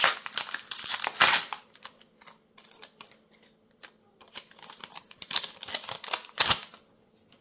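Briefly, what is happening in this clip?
Foil wrapper of a Magic.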